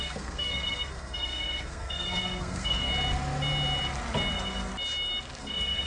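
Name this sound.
reversing alarm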